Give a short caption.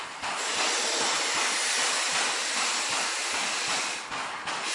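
JS-class 2-8-2 steam locomotive hissing loudly and steadily as steam blows from its cylinder drain cocks while it stands with a heavy loaded coal train.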